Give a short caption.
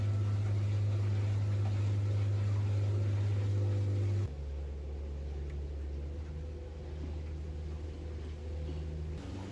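Twin Mercury outboard motors running under way.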